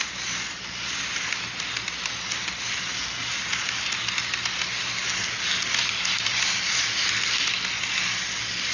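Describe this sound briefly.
Model freight train rolling past close by, its wheels clicking and rattling steadily over the track, over a steady low hum.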